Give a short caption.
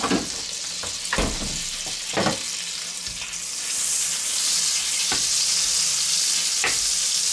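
A block of butter sizzling as it melts in hot bacon fat in a frying pan, pushed around the pan.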